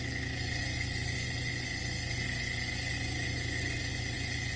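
Small hot-air Stirling engine running at a steady speed while driving its generator under the load of a lit LED: a fast, even mechanical rattle with a constant high-pitched whine.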